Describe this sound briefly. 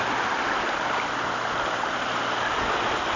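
Small waves washing and fizzing over a rock shelf at the sea's edge.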